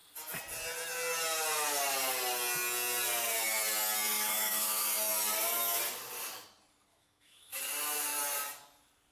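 A handheld power tool runs for about six seconds. Its whine sags in pitch through the middle and climbs back, then it runs again for about a second near the end.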